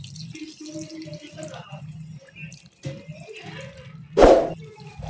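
Water poured from a stainless steel bowl into a cooking pot, a thin stream splashing onto the fish and vegetables, with a single loud knock about four and a half seconds in.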